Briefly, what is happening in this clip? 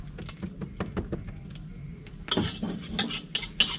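Metal spatula clanking and scraping against a large wok of fried rice.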